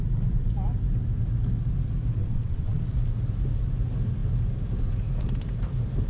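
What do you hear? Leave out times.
Steady low rumble of a car driving on a wet road, heard from inside the cabin.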